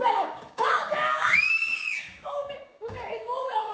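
A person's high-pitched scream, held for about a second, between bursts of excited, shouted speech.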